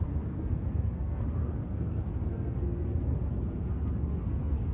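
Steady low rumble of a vehicle in motion, with faint higher tones drifting over it.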